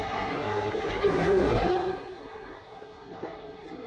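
A racing sidecar outfit's 600 cc four-stroke engine at high revs, passing at speed: its note grows louder to a peak about one and a half seconds in, cuts down sharply as it goes by, then carries on fainter into the distance.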